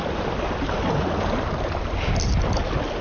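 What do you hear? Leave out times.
Outdoor wind and water noise on the microphone.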